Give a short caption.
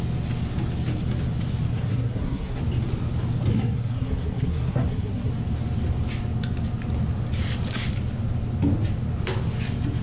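Steady low mechanical hum, with scattered short knocks and scrapes.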